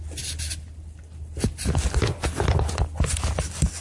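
Handling noise from a phone being moved about: quiet at first, then from about one and a half seconds in, a run of scattered taps and rubbing against the microphone.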